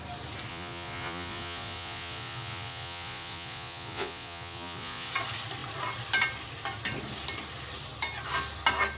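Liquid from boiled mutton poured into a hot kadai of fried onions, sizzling steadily. From about five and a half seconds in, a steel spoon stirs and scrapes the pan, with a run of sharp clinks against the metal.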